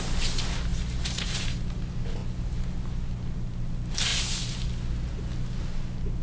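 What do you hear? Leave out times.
Gloved hands rubbing and rustling against skin and fabric as the shin of a bent knee is pulled forward and pushed back in anterior and posterior drawer tests. There are a few brief swishes over a steady low hum, and no click or pop from the knee joint.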